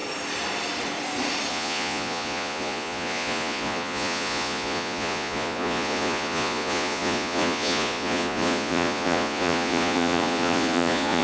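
SuperVia electric commuter train running on the rails: steady wheel-on-rail rumble with faint higher squealing.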